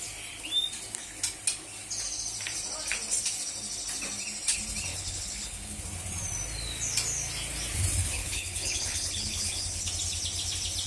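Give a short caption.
Small caged finches, sanger birds, chirping and twittering in short high-pitched trills, repeated over and over.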